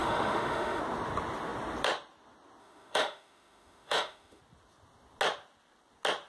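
Five sharp chops of an MSK-1 survival knife's blade biting into a wooden batten across the grain, about one a second. Before the first chop there is a steady background rush that cuts off abruptly.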